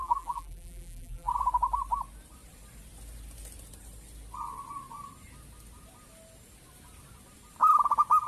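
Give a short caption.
Zebra dove (perkutut) singing.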